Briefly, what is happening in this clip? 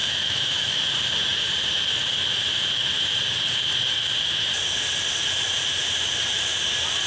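Steady chorus of insects in the forest: a continuous high buzzing drone with no breaks.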